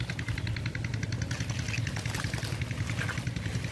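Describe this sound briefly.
A small engine running steadily with a fast, even pulse, over occasional rustles, snaps and splashes of water hyacinth being pulled out of shallow water.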